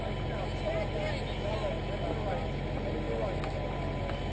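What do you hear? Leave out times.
Outdoor ambience at a busy race transition: a steady low mechanical hum under indistinct voices of the people around.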